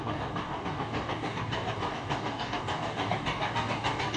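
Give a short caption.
Baldwin 2-8-0 steam locomotive 734 working toward the listener.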